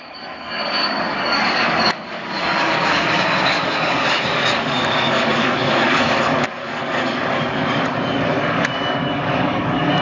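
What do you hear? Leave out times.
Airliner's engines growing steadily louder as it comes close, with a high whine that slides slowly down in pitch as it passes.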